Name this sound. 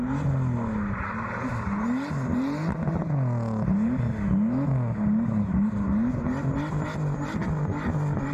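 car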